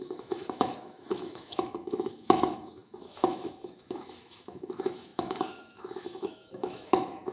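Hand mixing half-boiled potato cubes in wet spice paste in a stainless steel bowl. The tossed pieces make an irregular soft pattering and rustling, with small clicks against the steel.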